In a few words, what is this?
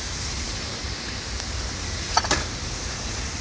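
welding arc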